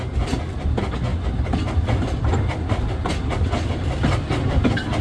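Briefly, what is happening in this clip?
Narrow-gauge steam train running slowly, heard from the carriage behind the locomotive: a steady low rumble with irregular clicks and knocks from the wheels on the track.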